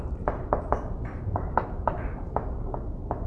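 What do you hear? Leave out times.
Chalk writing on a blackboard: a run of faint, irregular clicks and light scratches as each letter is written.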